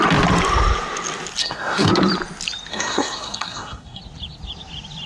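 A largemouth bass splashing back into the water as it is released, with a sharp tap about two seconds in. Then a bird calling in a quick series of short, high chirps.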